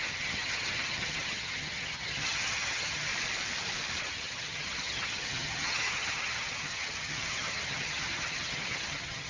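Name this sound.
frying chicken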